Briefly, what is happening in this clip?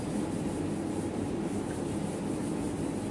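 A cloth rubbing across a whiteboard, wiping off marker writing in a steady continuous swish.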